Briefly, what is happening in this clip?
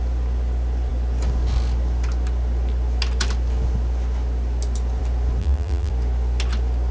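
A handful of light, irregular clicks at a computer, some in quick pairs or small clusters, over a steady low electrical hum.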